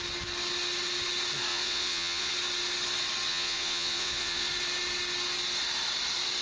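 Bee vacuum running steadily: a motor drawing air through a hose into a 5-gallon bucket, giving a steady hum over rushing air.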